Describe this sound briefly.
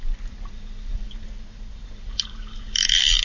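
Evinrude outboard running at trolling speed as a low steady hum, broken by four short bursts of rasping noise.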